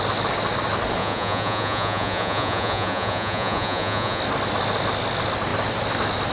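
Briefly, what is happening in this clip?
Insects chirping steadily in a high, continuous trill over a low hiss and hum.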